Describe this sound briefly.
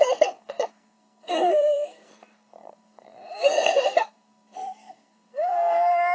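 Baby crying: several high wails with short pauses between them.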